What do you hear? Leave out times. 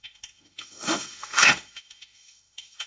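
Pages of a plastic-sleeved display book being turned by hand: bursts of crinkling plastic rustle, each ending in a sharp flap, several times over with quiet gaps between.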